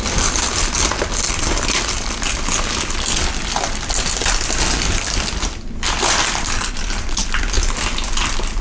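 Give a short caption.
Thin clear plastic bag crinkling continuously as hands open it and peel it back from a folded shirt, with sharper crackles now and then.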